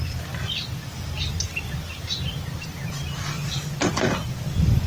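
Plastic plant pot knocked twice in quick succession about four seconds in, as loose potting soil is tipped out of it. Under it run a steady low rumble and faint bird chirps.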